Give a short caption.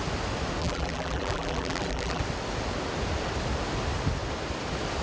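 Whitewater river rapids rushing steadily, a constant wash of water noise.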